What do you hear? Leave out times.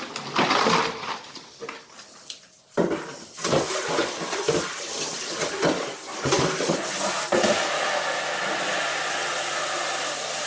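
Live blue crabs and plastic basins clattering and knocking as the crabs are tipped from one basin into another.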